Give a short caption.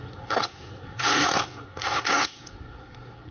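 Cordless drill with a 3/8-inch socket spinning in short trigger bursts, winding up and down in pitch.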